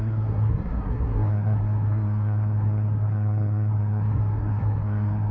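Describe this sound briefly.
Honda Gold Wing DCT's flat-six engine idling steadily.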